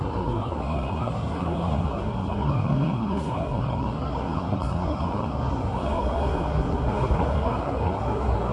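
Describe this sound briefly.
City street traffic: a steady hum of passing cars and trucks.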